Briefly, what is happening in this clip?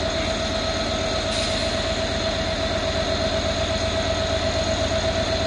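Diesel freight locomotive with container wagons, its engine running with a deep rumble and a steady high whine over it as it moves slowly through.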